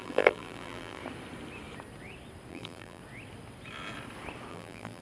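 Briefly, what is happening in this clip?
Birds chirping in short, scattered rising notes over a steady background hiss.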